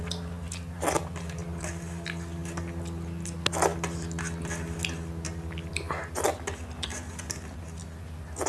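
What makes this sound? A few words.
eating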